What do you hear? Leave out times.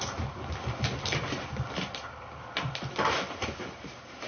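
Kittens scuffling over the fabric cover of a motorized cat toy: irregular rustling with scattered soft knocks and taps.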